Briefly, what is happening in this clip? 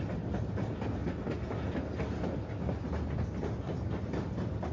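White Pass & Yukon Route narrow-gauge train rolling along the track: a steady rumble with clattering clicks from the wheels over the rails.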